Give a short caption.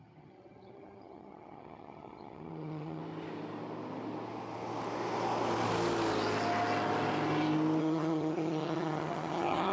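Car engines accelerating and passing, their notes rising and falling in pitch, in two waves.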